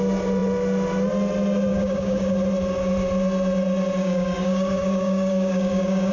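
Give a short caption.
Mini quadcopter's brushless motors and propellers whining in flight, mostly holding one pitch with small dips and rises as the throttle changes. The quad still has gyro noise after its flight controller was soft-mounted and a capacitor added, which gives the motors a twitchy roughness when throttling.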